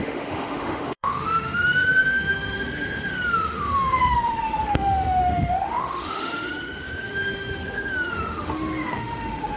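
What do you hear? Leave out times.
Fire engine siren wailing over a low rumble. In each cycle the tone rises quickly, holds briefly at the top.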